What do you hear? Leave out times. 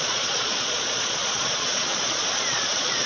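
Steady rushing of muddy floodwater flowing fast over open ground, an even hiss with a strong high edge to it.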